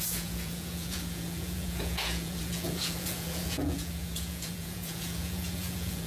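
Puppies moving about in a plastic tub: light clatters and one sharper knock about three and a half seconds in, over a steady low hum.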